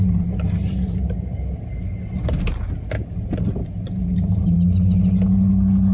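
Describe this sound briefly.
Pickup truck's engine and drivetrain running at low speed, heard from inside the cab.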